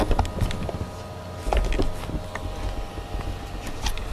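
Two cats moving against each other close by: soft, irregular rustling of fur and a few light knocks, with a faint steady hum underneath.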